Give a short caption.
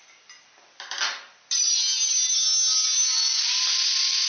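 Angle grinder with a cut-off disc cutting through square steel tube: a high motor whine over a harsh grinding hiss. The pitch sags each time the disc is pressed into the metal.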